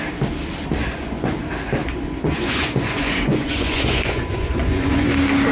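Footsteps walking down the aisle of a passenger train car, about two steps a second, over the low steady rumble of the train interior. About four and a half seconds in, near the connecting door, a steady hum comes in.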